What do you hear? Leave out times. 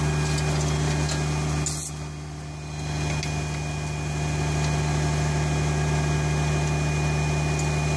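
Tow truck engine idling steadily, with two brief dips in the sound, each starting with a sharp click.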